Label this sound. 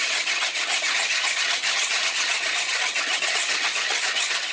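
shaker bottle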